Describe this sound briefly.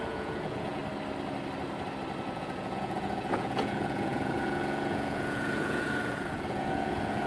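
Honda Elite scooter's small engine running while riding, its pitch rising and falling with the throttle, over steady wind noise.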